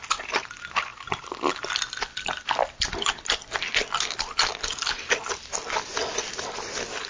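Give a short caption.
Close-miked chewing of a mouthful of surströmming kimbap: a dense run of small wet crunches, clicks and mouth smacks.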